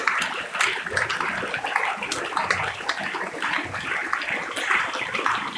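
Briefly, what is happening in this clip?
A large audience applauding, dense and steady.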